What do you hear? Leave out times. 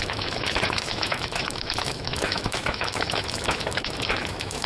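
Wood fire crackling steadily, with a dense run of small snaps and now and then a louder sharp pop from the burning logs.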